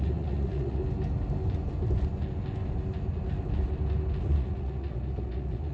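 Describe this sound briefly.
Steady low rumble of road and engine noise heard from inside a moving vehicle, with a faint steady hum and a few small clicks.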